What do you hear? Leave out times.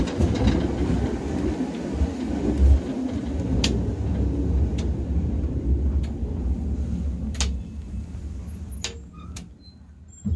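Low, rumbling run of a museum tram along its track.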